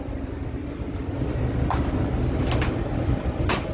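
A few sharp knocks and taps as a person climbs through the hatch and down into an enclosed lifeboat, over a low steady hum. The knocks fall about two seconds in, twice close together shortly after, and once more near the end.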